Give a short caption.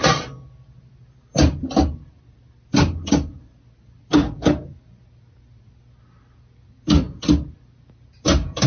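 Gottlieb System 80B pinball machine in its relay and solenoid test, its relays and solenoids firing one after another.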